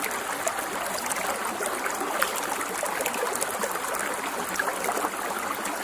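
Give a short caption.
Babbling brook: a small stream's water flowing in a steady, even rush with fine trickling.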